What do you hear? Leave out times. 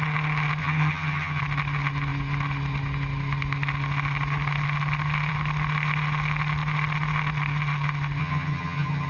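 2001 Honda CBR600 F4i's inline-four engine pulling away and accelerating.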